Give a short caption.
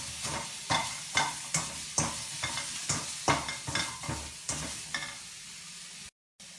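Chicken pieces sizzling in a stainless steel wok over a gas flame.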